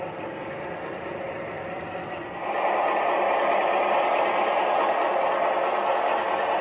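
O-scale model freight train running on three-rail track, a steady clatter of wheels over rails with motor hum. About two and a half seconds in it gets noticeably louder as the Atlas 44-tonner diesel locomotive passes close.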